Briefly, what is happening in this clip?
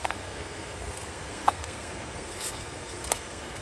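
Split firewood pieces knocking together as they are picked up off the snow and added to an armload.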